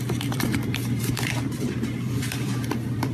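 Hands unwrapping and handling a small gift box wrapped in paper: light clicks and rustles, a handful of sharp taps scattered through, over a steady low hum.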